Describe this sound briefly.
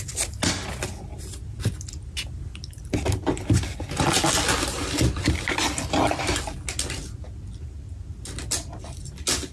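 Crinkling and crunching of Pokémon booster pack foil wrappers and cards being handled close to the microphone, with irregular sharp clicks.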